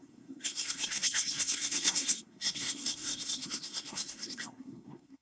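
Oil paint being scrubbed onto a canvas, a dry rasping rub in two long passes: the first starts about half a second in, and the second stops about four and a half seconds in. A low steady hum runs underneath.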